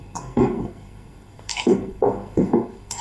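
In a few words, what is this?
spoon and jar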